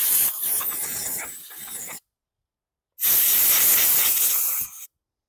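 Compressed air blown in two long blasts, a loud hiss. The first eases off and stops about two seconds in; the second starts after a second's pause and lasts nearly two seconds.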